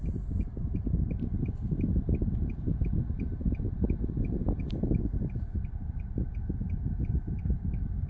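Car cabin noise while driving slowly on a rough village road: a dense low rumble, with a steady high ticking just over three times a second.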